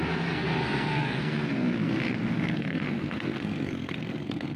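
Several motocross dirt bike engines running hard together as a pack of bikes races past on a dirt track.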